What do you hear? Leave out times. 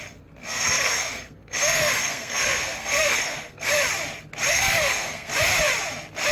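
Electric drill boring a hole through the steel tang of a knife blade.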